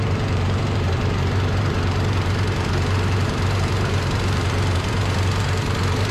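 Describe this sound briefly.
Predator 212 single-cylinder four-stroke engine running steadily while belt-driving an air compressor.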